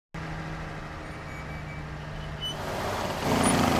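Semi-truck engine running with road noise as the truck drives along a highway. It is a steady low hum that grows louder over the last second or so.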